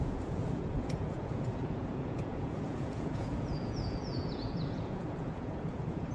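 Outdoor woodland ambience: a steady low rush of background noise, with a songbird singing a quick run of high, falling notes about three and a half seconds in and again near the end.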